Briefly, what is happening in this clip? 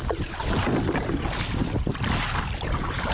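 A kayak moving on the water: irregular knocks and splashes from the paddle and hull.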